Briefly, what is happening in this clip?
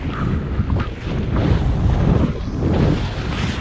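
Wind rushing over the microphone as a skier runs downhill, with skis scraping and chattering over snow and bumps in sharp bursts.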